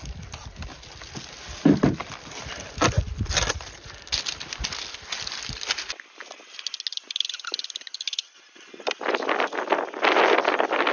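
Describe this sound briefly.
Beehive parts being handled: a plastic top feeder and covers lifted off the hive, with knocks, clicks and rustling.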